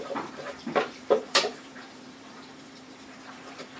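Wooden spoon scraping and knocking mashed potatoes out of a pot into a glass bowl: a few short scrapes and knocks in the first second and a half. After that only a low steady hum is left.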